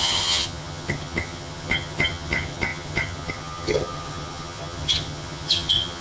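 Amaretto liqueur poured from a bottle into a silicone measuring spoon: a brief splash of pouring, then a run of small, evenly spaced drips, about three or four a second. Near the end a few single drips fall from the spoon into the coffee syrup in a glass bowl.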